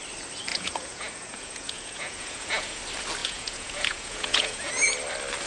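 Proboscis monkey feeding in the branches: scattered soft clicks and rustles of leaves and twigs. A bird gives a short wavering call about four and a half seconds in.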